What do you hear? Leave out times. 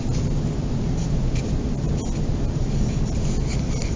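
Wooden pencil writing on paper: a string of short, scratchy strokes over a steady low hum.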